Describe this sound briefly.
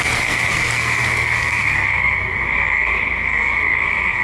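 Frogs calling in a continuous chorus, a steady high-pitched drone.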